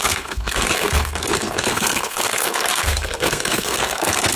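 Plastic zip bags of diamond-painting drills crinkling as they are handled and pulled out, a run of irregular crackles.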